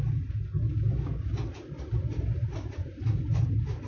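Car cabin noise while driving slowly: a low, uneven rumble of engine and road, with occasional light knocks and rattles.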